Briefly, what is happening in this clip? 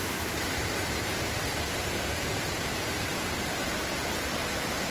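Steady rush of a waterfall pouring over rock ledges.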